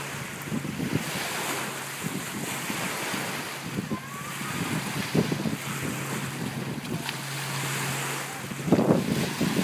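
Small lake waves lapping and splashing in the shallows against the shore and a wooden dock, with wind buffeting the microphone. A steady low drone runs underneath for most of the time, and the splashing grows louder near the end.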